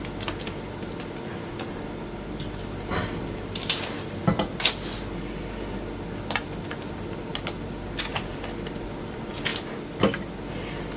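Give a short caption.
Fingernails pressing down through soft pide dough and clicking against the glass baking dish beneath: a scatter of light, irregular taps and clicks over a faint steady hum.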